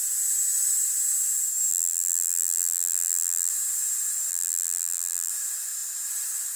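A man's long, steady 'sss' hiss of breath through the teeth, exhaling slowly on one breath as a breath-support exercise for singing. It tapers off slightly near the end.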